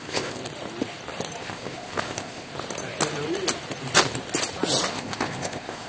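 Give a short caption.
Footsteps walking along a path of wooden sleepers and gravel.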